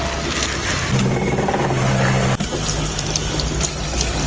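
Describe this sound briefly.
Tap water running and splashing into a stainless steel kitchen sink as the sink is rinsed and scrubbed.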